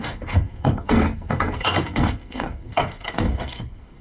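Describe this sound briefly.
A metal baking tray knocking and clattering onto a stove top, one knock ringing briefly.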